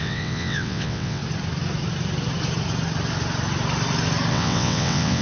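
Two short, high coos from a baby macaque, each rising and then falling in pitch, one near the start and one at the end, over a steady low engine hum.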